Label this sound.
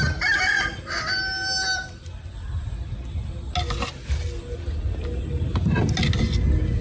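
rooster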